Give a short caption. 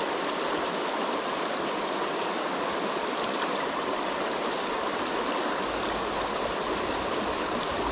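Shallow, rocky mountain creek rushing steadily over stones and riffles.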